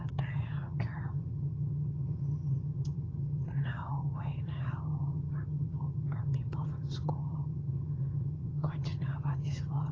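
A young woman whispering, a few short phrases with pauses between them, over a steady low hum.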